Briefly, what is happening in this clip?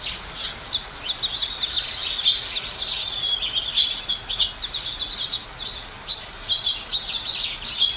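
Finches chirping and twittering: a dense, continuous chorus of high chirps that swells and fades.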